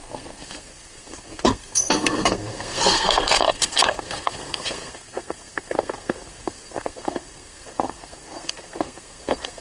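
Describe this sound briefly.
Hands working on a car's trunk trim and fittings: irregular rustling and scraping with scattered sharp clicks and knocks.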